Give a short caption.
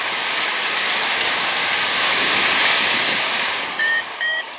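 Wind rushing over the microphone in paraglider flight, surging and easing in waves.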